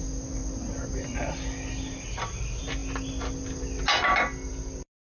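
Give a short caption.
Wheel bearing being pressed onto a Nissan Titan rear axle shaft in a bottle-jack shop press: a few light metallic clicks.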